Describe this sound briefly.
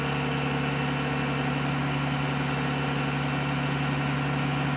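Engine of a small telescopic-boom crane running.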